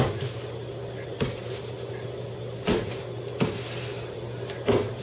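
A deck of playing cards being cut by hand, with packets set down on a felt table: a handful of light taps and clicks, spaced about a second apart.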